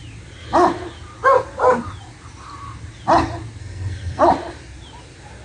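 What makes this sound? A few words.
dog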